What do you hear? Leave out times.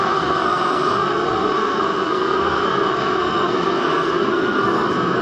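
Daejeon Metro Line 1 subway train running at speed through a tunnel.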